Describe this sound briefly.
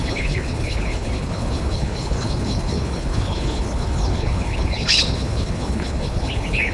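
Small birds chirping over a low background rumble.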